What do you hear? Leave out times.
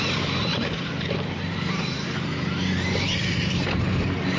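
Radio-controlled monster trucks racing on a dirt track: a thin steady motor whine and short squealing revs as the trucks accelerate, turn and land, over a steady low hum.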